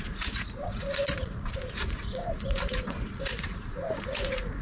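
A dove cooing a three-note phrase, short-long-short, repeated about three times, with sharp taps or clicks roughly every three-quarters of a second that are louder than the cooing.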